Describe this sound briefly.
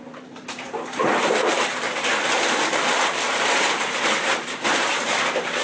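Packaging being unwrapped: a cardboard box opened and paper wrapping crinkled and pulled off, in long rustling stretches, broken by sharp clinks and knocks as chrome metal drum-stand parts are handled and set down. A faint steady hum runs underneath.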